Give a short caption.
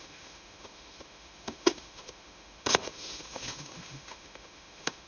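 A cardboard parcel being cut and pulled open by hand with a knife.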